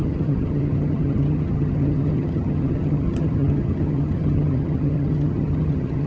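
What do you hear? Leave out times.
Steady low rumble of cabin noise inside an Airbus A319 on its landing approach, heard from a window seat over the wing, with the engine and rushing air blended into one even roar.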